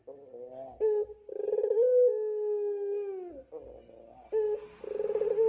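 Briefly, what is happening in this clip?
A ringneck (Barbary) dove cooing in full voice with the long-drawn 'pelung' coo. Each coo begins with a short rolling warble, holds a long low note.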